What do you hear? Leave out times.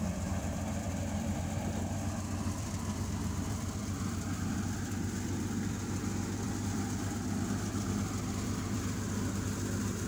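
Massey Ferguson 240 tractor's diesel engine running steadily while driving a wheat thresher. The thresher adds a steady high hiss over the low engine drone.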